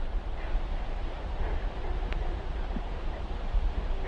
Lake Insula, MN, USA - loons, frogs, wind, Lake Insula, boundary waters Minnesota
Camping on an island in Lake Insula in the boundary waters of Minnesota, I awoke before dawn and recorded these sounds of wind, loons, and frogs.
9 July 2015, 04:15